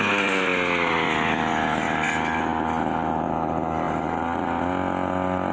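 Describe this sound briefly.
Kawasaki TG25 two-stroke brush cutter engine running at high throttle while its blade cuts weeds.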